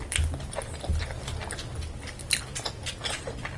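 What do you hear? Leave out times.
Close-miked chewing of a soft, syrupy gulab jamun: wet mouth clicks and smacks throughout, with a few soft low bumps.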